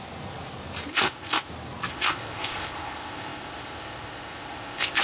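A few short, sharp clicks over quiet room tone: three spaced out between about a half and two seconds in, then a louder cluster near the end.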